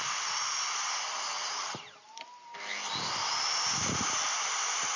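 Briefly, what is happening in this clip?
Electric miter saw running in repeated runs while crosscutting pine blocks.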